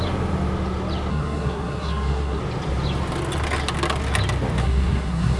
赤崁村, Baisha Township - Small village
In the square, in front of the temple, Faced with the village market
Zoom H2n MS+XY
22 October 2014, 11:37